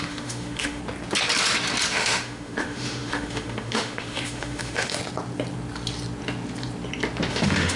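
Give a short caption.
Close-up mukbang eating sounds: a person chewing a stuffed flatbread, with many short wet mouth clicks and smacks and a few louder rustling bursts as the bread is torn. A steady low hum runs underneath.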